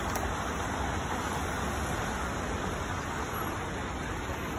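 City street traffic: a steady rumble of cars driving past.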